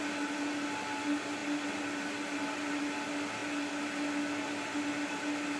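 Deep-brand high-performance commercial blender running steadily at speed, crushing a banana, sugar and milk mix into ice cream: a loud, even whir with a constant motor hum.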